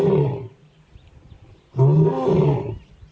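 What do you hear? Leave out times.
Male lion roaring.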